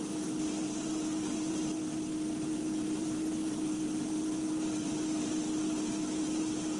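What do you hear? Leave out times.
Jet airliner engines running steadily at low power: a constant low hum with a thin high whine above it, unchanging throughout.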